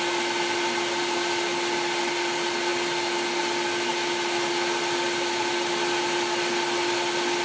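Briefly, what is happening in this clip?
Shop vac motor running steadily with a whine, its hose driving a Lego four-cylinder air engine that turns a wheel as a load; the whine shifts slightly in pitch a few times.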